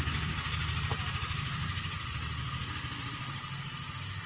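An engine's low, rapidly pulsing rumble that fades away.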